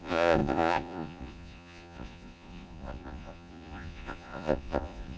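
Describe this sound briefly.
Underwater sound picked up by a diver's camera.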